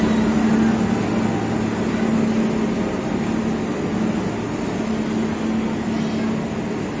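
Passenger train rolling slowly past: a steady rumble of carriages on the rails with a constant hum, gradually getting quieter.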